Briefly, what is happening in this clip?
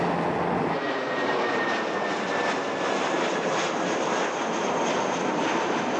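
Jet engine roar of a Boeing 747 climbing away after take-off.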